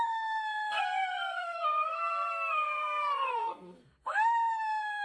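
A husky-type puppy howling: two long howls. Each rises quickly at its start and then slides slowly down in pitch, and the second begins about four seconds in.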